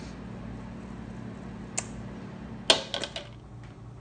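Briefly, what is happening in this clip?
Soft tapping of a fine-mesh sieve as flour is sifted, over a steady low hum.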